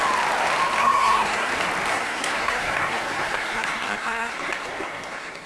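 Audience applauding in a theatre, with a single voice cheering briefly near the start; the applause fades out near the end.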